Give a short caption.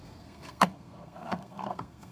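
Clear plastic parts bag crinkling as a hand rummages inside it for small washers and O-rings, with a few sharp clicks and rattles among the crinkles.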